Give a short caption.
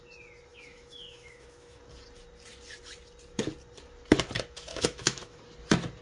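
Irregular clicks and taps of hands, tools and a cold porcelain (biscuit) clay piece being handled on a work surface.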